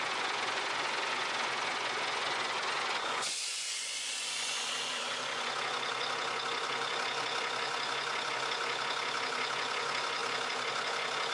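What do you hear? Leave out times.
1992 Mack RD600 dump truck's Mack E6-300 inline-six diesel engine idling steadily.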